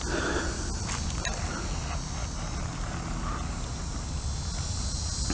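Insects chirring steadily in a constant high band, over a low rumble. About a second in comes a single sharp click, the loudest sound.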